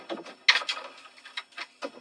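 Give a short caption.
Computer keyboard being hammered with the hands: an irregular clatter of key strikes and knocks.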